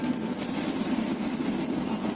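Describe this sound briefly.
Car engine running and tyres rolling, heard from inside the cabin while driving slowly on a rough road. The engine note rises and falls gently, with a few short knocks along the way.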